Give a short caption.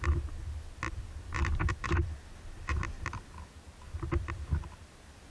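Scattered clicks and muffled low knocks of footsteps on shore rocks and the handling of a speargun and diving gear, coming in short clusters with quiet gaps between.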